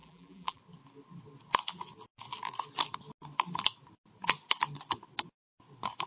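Thin folded paper leaflet from a Kinder Surprise egg being unfolded by hand: a run of small crackles and clicks, sparse at first and coming in quick clusters from about one and a half seconds in.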